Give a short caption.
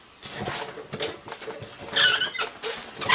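Rustling and scraping from someone working by hand under the truck close to the microphone, in uneven bursts.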